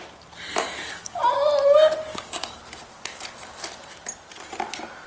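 A cardboard gift box being opened by hand and a ceramic mug pulled out of it: scattered rustles and light knocks of cardboard and mug. A short voiced exclamation comes about one and a half seconds in.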